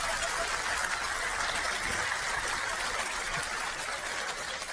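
Studio audience applauding, a steady spatter of many hands clapping.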